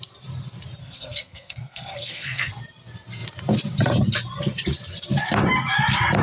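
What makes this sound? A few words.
rooster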